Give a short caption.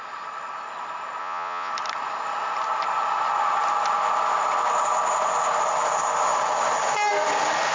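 Pair of Class 37 diesel locomotives under power hauling a charter train through at speed.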